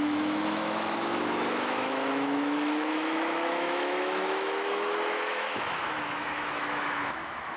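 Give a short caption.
Sports car engines accelerating hard away from a junction, one car after another: the engine note climbs in pitch through each gear and drops at each upshift.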